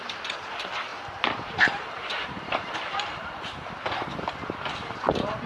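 Low background ambience with faint, indistinct voices and a few light knocks.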